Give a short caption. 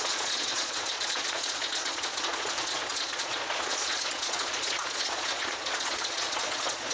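Hail falling hard: a dense, steady rattle of countless small hailstone impacts on the ground and nearby surfaces.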